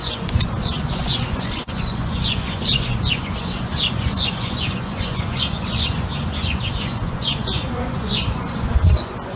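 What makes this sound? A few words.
bird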